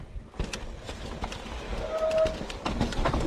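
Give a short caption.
Mountain bike riding down a rough trail: tyres on dirt and rock with a steady clatter of knocks from the bike over rocks and roots.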